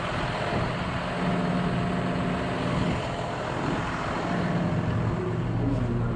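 John Deere tractor's diesel engine idling steadily, with a deeper low rumble coming in near the end.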